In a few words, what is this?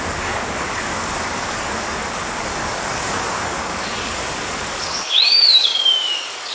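songbird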